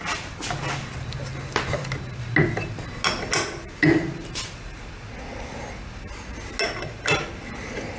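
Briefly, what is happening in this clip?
A steel wrench clicking and clinking against the hex plugs of a pressure washer's pump head as they are loosened.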